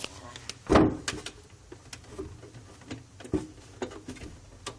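Handling knocks and clicks as a home modem is handled and switched off: a loud knock about half a second in, a second knock later, and scattered small clicks and taps.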